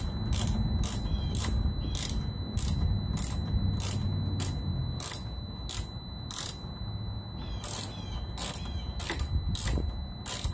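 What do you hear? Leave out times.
Ratcheting hand tool clicking as the screws holding a motorcycle's side fairing panel are backed out. A few scattered clicks come first.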